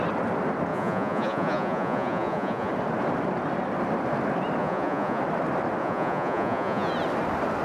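Ice avalanche falling from a hanging glacier down a rock cliff: a steady, heavy rumble of ice and snow that keeps on without a break.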